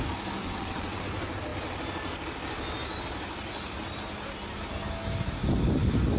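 Heavy truck engine running with a steady low rumble and a faint hum. It grows louder and rougher about five seconds in.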